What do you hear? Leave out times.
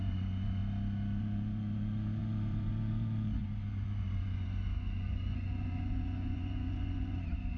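Triumph Street Triple 675's inline-three engine running under way. Its pitch falls and rises several times as the revs change.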